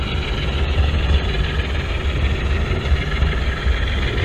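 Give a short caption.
HO scale model freight train running past behind two ES44AC diesel model locomotives.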